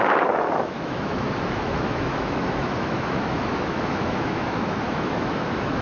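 A river in full spate rushing and churning loudly. About half a second in it drops to a steadier, quieter rushing noise.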